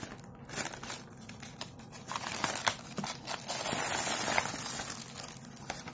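Crinkling and rustling of a plastic-lined paper mailer being torn open by hand and the plastic postal bag inside being pulled out, in short irregular bursts with a brief pause near the end.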